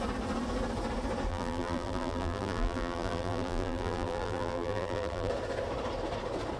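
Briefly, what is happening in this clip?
Narrow-gauge ALCO 2-6-2T steam tank locomotive working past with a train of carriages, a steady loud rumble of the engine and the carriages running on the rails.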